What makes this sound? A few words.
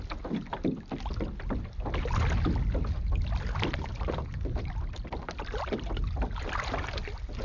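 water lapping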